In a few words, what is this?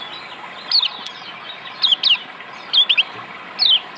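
white-eye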